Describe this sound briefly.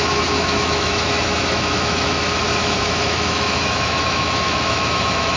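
Brown & Sharpe No. 3 universal cylindrical grinder running with its table reciprocating and its wheel head feeding in: a steady machine hum with a thin, steady high whine.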